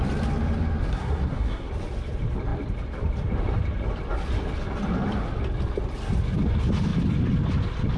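Sailboat's diesel engine running with a steady low rumble, with wind buffeting the microphone.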